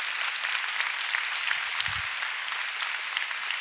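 Congregation applauding: many hands clapping at once, holding steady.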